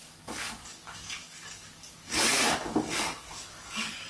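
A roller blind being raised at a window: a few soft rustles and knocks, then one louder rattling swish of about half a second a little past halfway as the blind rolls up.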